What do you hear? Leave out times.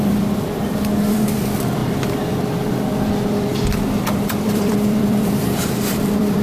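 Steady low hum of a refrigerated supermarket meat display case, with a few sharp clicks from plastic-wrapped trays of ground meat being handled.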